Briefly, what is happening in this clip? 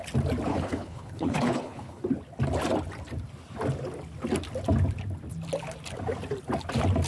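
Wind buffeting the microphone and water slapping against a small outrigger boat at sea, in irregular gusts.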